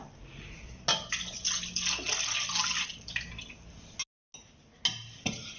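Milk poured from a glass mug into a mixing bowl of beaten egg, a splashing trickle lasting about three seconds. After a short break, a wire whisk clinks a few times against the bowl as it starts stirring.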